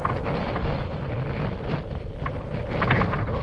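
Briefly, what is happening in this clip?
Wind buffeting the camera's microphone: a loud, rumbling roar that rises and falls in gusts.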